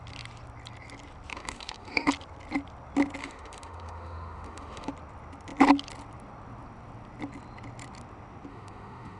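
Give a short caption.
Irregular clicks, knocks and rustling on a GoPro's housing as it hangs from a bunch of helium balloons, with the balloons and tether bumping and rubbing against the case.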